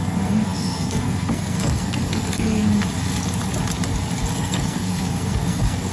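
Sliced onions and garlic sizzling in oil in a frying pan over a gas burner, with a steady low hum underneath. About three and a half seconds in, a spatula starts stirring and scraping them around the pan.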